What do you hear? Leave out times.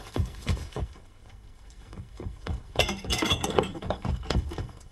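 Objects clattering and clinking inside a wooden box as it is rummaged through. The clattering comes in two longer bursts, with single knocks and thuds before, between and after them.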